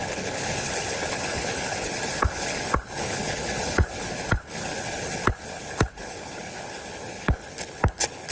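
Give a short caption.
Club hammer striking a stone nodule resting on sand: about twenty sharp blows, often in quick pairs with pauses between, to split it open for the ammonite inside. A steady rush of running water sounds behind the blows.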